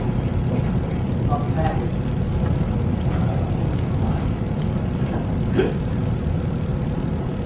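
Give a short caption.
Steady low rumble of background noise, with faint murmuring voices and a few soft clicks.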